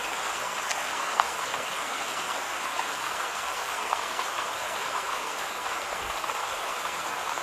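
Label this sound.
water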